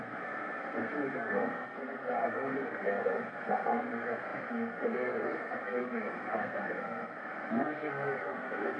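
A voice speaking in a shortwave radio broadcast of Radio Veritas Asia received on 9720 kHz: thin and muffled, with nothing above the middle range, over a steady hiss of static.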